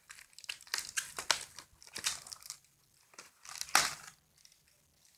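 Cardboard toy box and its packaging being rummaged through and handled: irregular crinkling and rustling, loudest about four seconds in, then stopping for the last second or so.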